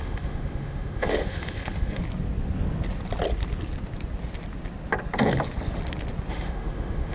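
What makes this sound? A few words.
water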